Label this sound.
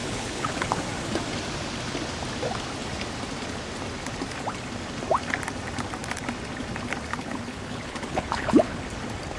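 koi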